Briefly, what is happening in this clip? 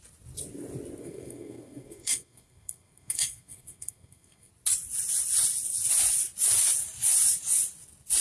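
Hand scissors snipping mint stems, a few sharp clicks among bursts of rustling from the cut leaves and a plastic bag being handled.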